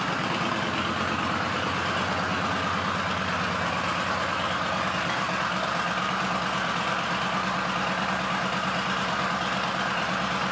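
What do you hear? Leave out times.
2014 Yamaha Stryker's 1304 cc air-cooled V-twin, fitted with Vance & Hines aftermarket pipes.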